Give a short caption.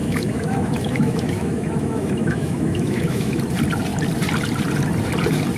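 Water trickling and splashing as a wet fine-mesh fishing net is hauled by hand out of the river over the side of a boat.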